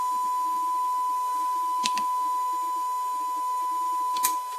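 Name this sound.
test tone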